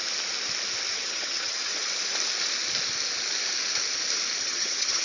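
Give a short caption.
Waterfall spray pouring and splashing down a mossy rock face into a shallow stream: a steady, hissing rush of falling water.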